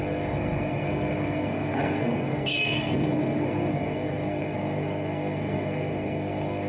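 Steady hum of an aquarium air pump driving the tank's bubbler. A brief, loud, high-pitched squeal cuts in a little under three seconds in.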